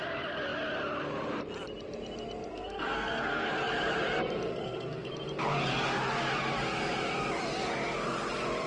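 Car accelerating hard with its engine revving and tyres squealing, heard in several spliced pieces that cut in and out abruptly.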